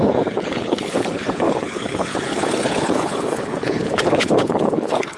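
Steady rush of wind on the microphone with a rattling clatter as the camera is carried over rough asphalt, quieting a little near the end.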